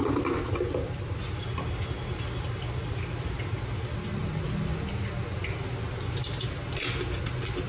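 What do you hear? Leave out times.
Plastic cling film rustling and crinkling as it is handled and rolled around a piece of meat on a plastic cutting board.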